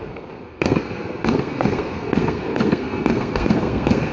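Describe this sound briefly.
Aerial fireworks display.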